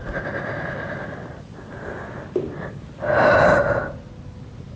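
A woman breathing hard through an exercise roll-up: a long, soft inhale, then about three seconds in a louder, forceful exhale lasting under a second.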